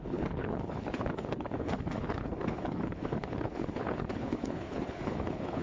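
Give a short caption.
Moving passenger train heard from a carriage window: a steady rumble of the wheels on the track, with frequent irregular clicks and clatter, under wind buffeting the microphone.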